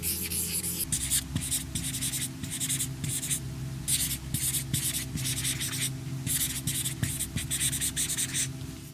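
A marker scratching across a drawing surface in quick strokes with short pauses, as a cloud outline and hand lettering are drawn, over a low steady hum. The strokes fade out near the end.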